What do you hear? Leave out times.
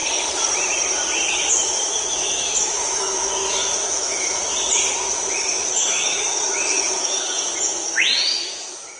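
Nature ambience of birds and insects.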